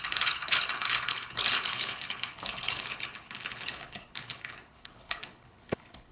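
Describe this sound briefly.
A knife chopping a peeled banana on a plastic cutting board.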